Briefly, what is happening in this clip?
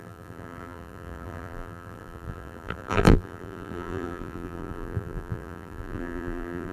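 Enduro dirt-bike engine running steadily beneath the rider over a rough trail.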